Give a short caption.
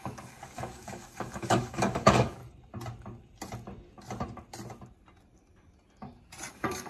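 Wooden spoon stirring and scraping around a stainless steel saucepan of melted butter and sugar, which is being cooked until the sugar dissolves.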